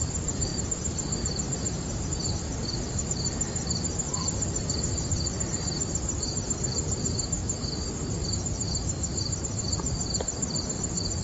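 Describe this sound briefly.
Insect chorus, such as crickets and katydids.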